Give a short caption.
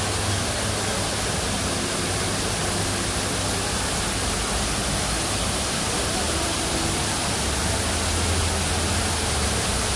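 Steady rushing hiss of falling water from a garden waterfall.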